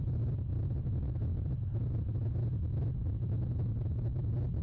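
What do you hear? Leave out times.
A loud, steady low rumble of noise that stays the same throughout, with no distinct events.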